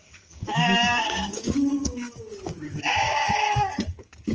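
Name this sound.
calf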